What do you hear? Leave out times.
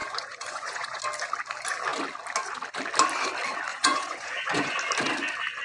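Rohu fish curry with potatoes bubbling steadily in a kadai.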